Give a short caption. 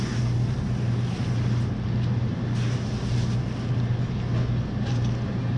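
Steady low hum with a hiss over it, with a few faint rustles of a plastic bag and tongs moving through ice.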